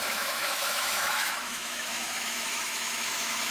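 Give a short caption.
Sloan Flushmate pressure-assist toilet flushing.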